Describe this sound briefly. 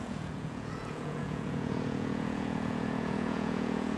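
Steady city street traffic noise with faint background voices.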